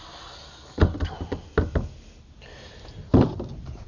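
A faint trickle of liquid from a plastic measuring cup into a tank opening, then a series of knocks and thunks as plastic chemical jugs and the cup are handled and set down on top of the tank: a cluster from about one to two seconds in, and one more near the end.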